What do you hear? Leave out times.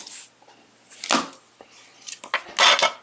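Hard plastic card holders being handled and set down on a tabletop.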